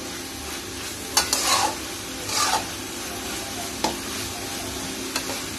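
Metal spatula stirring and scraping shredded cabbage in a metal kadai, a few scraping strokes over a steady sizzle of the vegetables frying in the hot pan.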